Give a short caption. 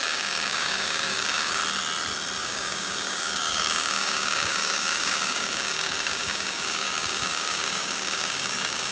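Tattoo machine buzzing steadily as its needle lines the outline of a band tattoo on skin.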